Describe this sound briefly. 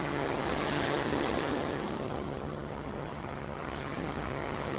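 Small ocean waves breaking and washing up the sand at the shoreline.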